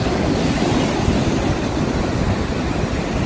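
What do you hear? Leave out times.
Baltic Sea surf.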